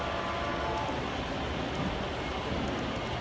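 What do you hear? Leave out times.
HO scale model intermodal train rolling past close by: a steady rumble of its wheels running along the track.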